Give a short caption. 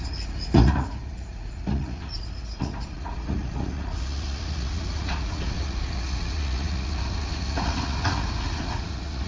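Dump truck's diesel engine running steadily while its hydraulic hoist tips the loaded bed, with rock and earth knocking and clattering out onto the pile.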